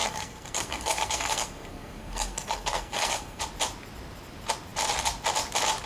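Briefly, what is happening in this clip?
Plastic layers of a large multi-layer speedcube being turned at speed.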